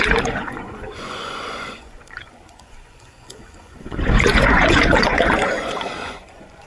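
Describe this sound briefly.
A scuba diver's regulator underwater.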